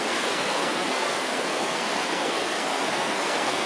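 Swollen, flooded river rushing through whitewater rapids: a steady, loud rush of water.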